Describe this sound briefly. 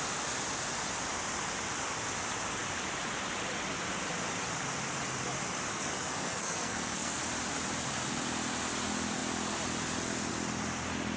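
Outdoor fountain's falling water rushing steadily, a loud even hiss.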